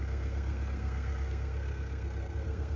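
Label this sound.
skid steer engine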